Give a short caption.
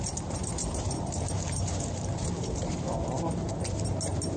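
A dog's metal chain collar jingling with quick, light clinks as the dog trots along on a leash.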